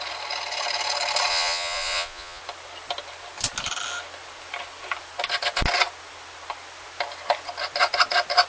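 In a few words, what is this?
metal file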